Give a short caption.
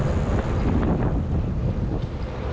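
Steady wind rumble on the microphone of a camera moving along a road, with road and traffic noise underneath.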